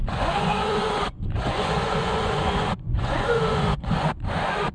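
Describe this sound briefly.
Electric chainsaw cutting a log, its motor spinning up with a rising whine and running under load.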